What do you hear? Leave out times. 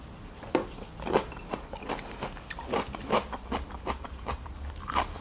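A man chewing a crunchy cucumber slice after a shot of vodka: soft, irregular crunches and mouth sounds.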